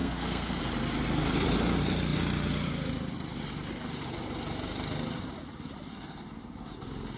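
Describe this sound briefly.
Predator 6.5 hp single-cylinder engine on a drift trike running and revving as the trike drives along the street, growing louder and fading as it comes near and moves away.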